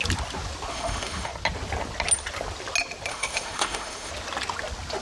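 Scattered light metallic clicks and taps of a spark plug wrench on the spark plugs as they are loosened and pulled from an old outboard motor, irregularly spaced, over a faint steady background noise.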